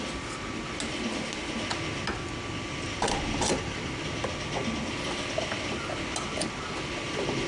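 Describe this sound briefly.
A 3D printer running steadily with a faint whine, under scattered sharp metallic clinks and knocks from hand tools working on the engine as the carburettor and manifolds come off.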